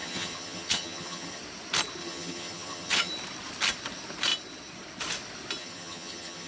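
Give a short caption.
Machete chopping at a hand-held branch to trim it into a stick: about nine sharp chops, unevenly spaced, some leaving a brief metallic ring from the blade.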